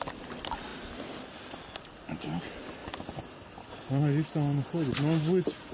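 Steady high-pitched insect chirring on a quiet lakeshore, with a few faint clicks and one sharp knock about four and a half seconds in. A man's voice speaks low through the last two seconds.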